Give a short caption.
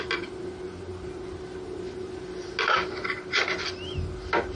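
Clicks and knocks of a motherboard's M.2 heatsink cover being handled and set over an M.2 SSD.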